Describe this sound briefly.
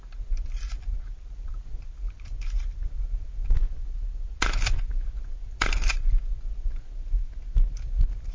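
Shotgun firing birdshot, eight sharp shots in all.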